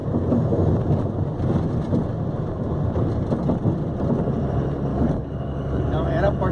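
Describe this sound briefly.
Steady road noise inside a moving vehicle's cab in highway traffic: a dense rumble of engine, tyres and passing traffic, a real racket.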